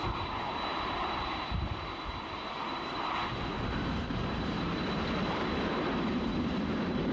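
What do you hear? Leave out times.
Jet engine noise from a Boeing 737 Next Generation's twin CFM56 turbofans at takeoff power during the takeoff roll.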